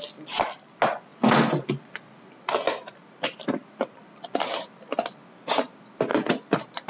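Shrink-wrap plastic being pulled off a trading-card box while cardboard boxes are handled: a run of short, irregular crackles and clicks, the longest about a second in.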